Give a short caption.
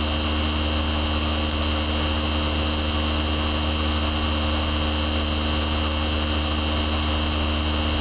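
A steady low electrical hum with a faint hiss behind it.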